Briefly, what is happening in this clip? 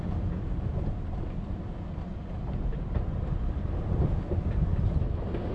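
4x4 vehicle driving along a rough dirt trail.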